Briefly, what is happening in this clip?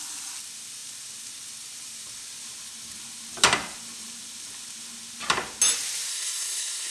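Chopped vegetables sizzling as they fry in a pan, with two sharp knocks of the spatula against the pan.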